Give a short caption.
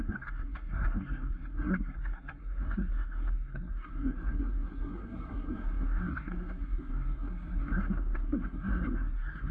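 Water rushing and splashing along the hull of a Vaucluse Junior sailing dinghy under way, with a steady low rumble of wind on the boat-mounted camera and scattered small knocks.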